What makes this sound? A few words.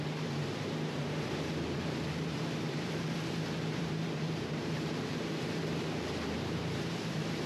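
outboard motor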